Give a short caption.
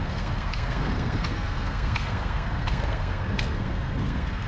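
1952 Ferguson TED-20's 2.1-litre four-cylinder petrol/TVO engine running steadily under load as the tractor pulls a two-furrow mounted plough, with occasional light ticks over the engine note.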